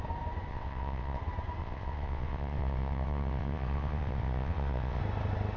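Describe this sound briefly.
Dirt bike engine running on a rough dirt track, its note rising and falling with the throttle over a low rumble.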